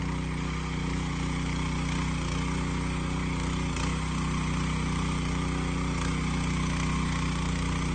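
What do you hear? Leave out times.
Walk-behind motor tiller (rotary cultivator) engine running steadily under load as its tines churn the garden soil.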